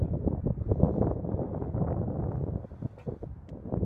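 Wind buffeting the microphone: an uneven, gusty low rumble that eases off for a moment about three seconds in.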